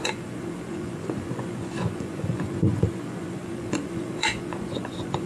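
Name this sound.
electric screwdriver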